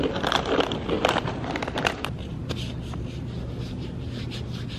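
Handling noise on the camera's microphone: rustling, scraping and a few sharp knocks in the first couple of seconds as the camera is moved about, then quieter over a low steady hum.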